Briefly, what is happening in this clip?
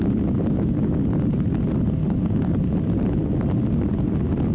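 Heavy wind buffeting on the microphone of a motorcycle ridden at speed.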